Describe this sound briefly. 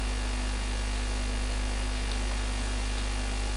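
Steady electrical mains hum with a faint hiss on the recording. A few faint short ticks come through now and then.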